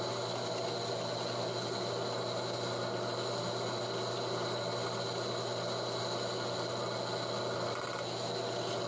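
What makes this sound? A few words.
drill press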